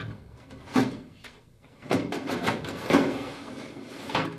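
Furnace blower assembly's sheet-metal housing being slid along its support rails: a couple of sharp knocks, then about two seconds of metal scraping on metal with a few more knocks.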